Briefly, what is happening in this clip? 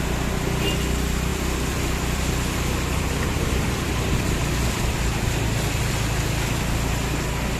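A motor vehicle driving through a flooded street: a steady engine hum, with water swishing and splashing under the tyres.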